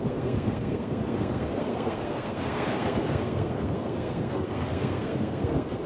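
Sea surf breaking and washing up a sandy beach, with wind buffeting the microphone. The hiss of the surf swells briefly about two and a half seconds in.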